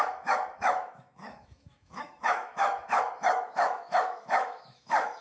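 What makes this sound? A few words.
dog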